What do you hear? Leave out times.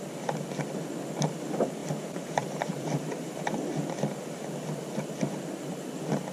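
Small bait popping at the surface of a matted grass bed.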